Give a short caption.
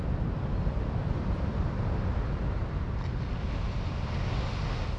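Wind buffeting the microphone over a steady hiss of surf from breaking waves.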